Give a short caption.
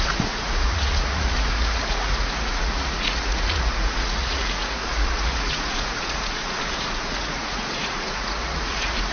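A thin stream of water poured steadily onto a campfire's hot ashes and charred wood, splashing and spattering as the fire is put out.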